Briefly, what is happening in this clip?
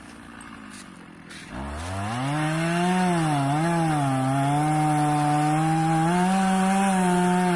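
A two-stroke chainsaw running at full throttle, cutting wood, its pitch dipping again and again as the chain loads up in the cut.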